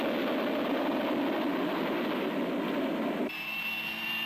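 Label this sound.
jet engine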